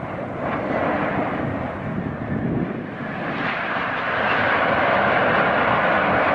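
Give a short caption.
Widebody twin-engine jet airliner's engines at takeoff power.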